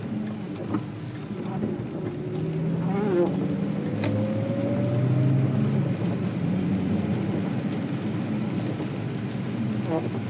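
Inside a moving car on a wet road: the engine runs with a steady low hum over tyre noise, and its pitch rises slowly for a few seconds as the car picks up speed. There is a single click about four seconds in.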